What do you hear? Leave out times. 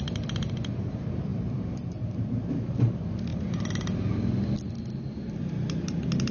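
Oncak Dracol baitcasting reel's home-made drag clicker, a thin steel plate, clicking very rapidly in several short bursts as line is drawn off the spool against the drag, over a steady low hum.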